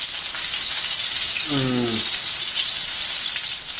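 Chicken nuggets frying in oil in a pan: a steady sizzle with fine crackling.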